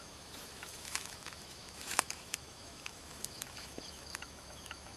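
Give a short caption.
Steady high-pitched insect drone with scattered rustles and snaps of dry grass underfoot.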